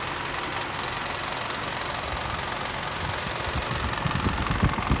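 Toyota Camry dual VVT-i engine idling with an unpleasant noise from the front of the cylinder head, which the mechanic puts down to badly worn VVT-i cam gears (cam phasers). Low rumbling thuds come in about halfway through.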